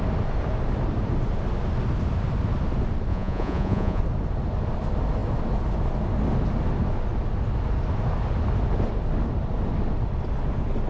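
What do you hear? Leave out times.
Steady low rumble of an off-road vehicle's engine and tyres on a dirt and gravel road, mixed with wind noise on the microphone.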